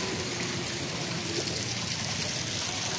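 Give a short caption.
Steady hiss of water, with faint distant voices.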